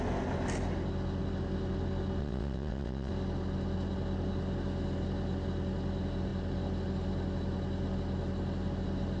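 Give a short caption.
Diesel engine of a Bobcat compact track loader running steadily at idle, a low, even hum.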